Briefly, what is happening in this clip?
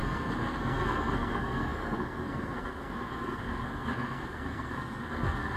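Motorcycle riding along at a steady pace, its engine and road noise running evenly.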